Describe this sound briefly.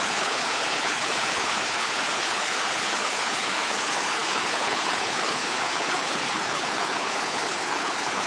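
Steady rushing of a waterfall and a rocky mountain stream, water cascading and splashing over stones.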